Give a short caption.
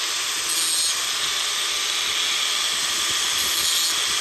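Electric angle grinder running steadily while a small, thick sheet-steel patch is touched against its disc to round off the patch's corners.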